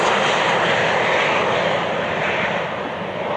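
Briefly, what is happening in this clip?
Boeing 737-900's two CFM56-7B turbofan engines at takeoff thrust as the jet lifts off and climbs away.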